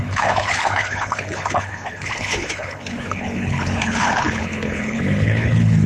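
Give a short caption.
Water splashing and sloshing as a fishing net is worked through a shallow pond, with a few sharp splashes.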